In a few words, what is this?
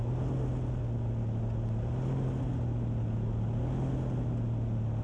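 tractor engine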